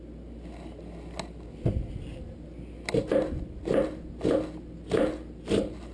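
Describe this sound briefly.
Chef's knife dicing an onion on a cutting board.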